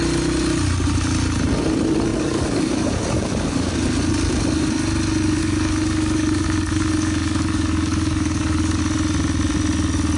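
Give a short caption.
Small Yamaha dirt bike engines running: a steady buzzing drone.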